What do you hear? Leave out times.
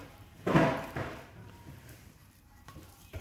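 Plastic spatula spreading and scraping thick white sauce across a glass baking dish.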